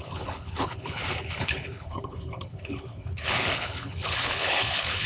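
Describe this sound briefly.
Close-up eating sounds from pizza being eaten: chewing and wet mouth noises, with fingers handling the food and a paper napkin. Small clicks run throughout, with a few louder noisy stretches.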